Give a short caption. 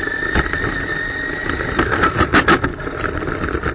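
Electric motor of a WLtoys A979 RC monster truck whining and rising in pitch again and again as it accelerates, over the rattle and crunch of its tyres on gravel.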